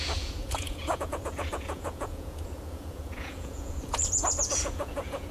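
Fox squirrel alarm call: runs of short, clucking barks repeated several times a second, with a louder, shriller burst about four seconds in.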